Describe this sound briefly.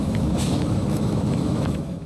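City bus engine running under way, heard from inside the bus, a low steady rumble whose pitch climbs a few times as the bus accelerates, along with the noise of surrounding traffic.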